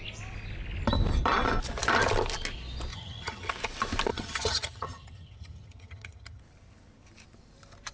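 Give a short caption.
Small objects being handled and set down on a desktop: scattered light clicks and taps.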